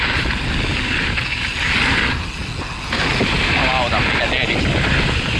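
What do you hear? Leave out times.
Wind buffeting the microphone of a camera on a Commencal Meta mountain bike ridden fast down a dirt trail, mixed with tyre noise on dirt and the knocks and rattles of the bike over bumps.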